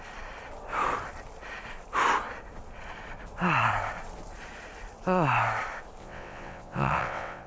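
A man breathing hard, out of breath from exertion: two sharp breaths, then three drawn-out sighing exhales that fall in pitch, about one and a half seconds apart.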